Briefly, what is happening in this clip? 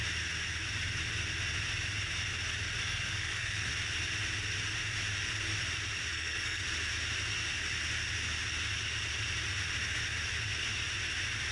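Whisper X350 kitplane's Lycoming engine and constant-speed propeller running steadily in flight, under a continuous hiss of wind over a wing-mounted camera's microphone.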